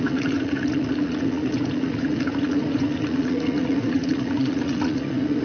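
A steady stream of dark liquid poured from a bottle into a small glass bowl, over a steady low hum.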